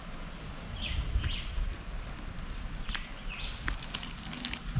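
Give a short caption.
Birds chirping now and then.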